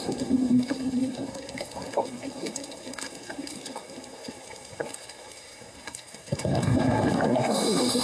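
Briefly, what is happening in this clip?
A scuba diver's regulator exhaust.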